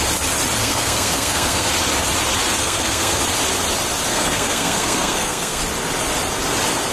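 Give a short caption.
Heavy rain falling steadily on a flat concrete terrace: a dense, even hiss of splashing drops.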